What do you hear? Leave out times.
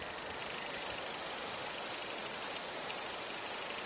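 Steady, high-pitched drone of an insect chorus, even and unbroken.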